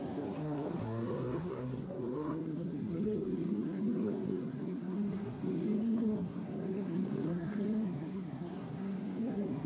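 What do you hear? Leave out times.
Motorcycle engine running and revving during stunt riding on the rear wheel, its pitch rising and falling, with crowd voices around it.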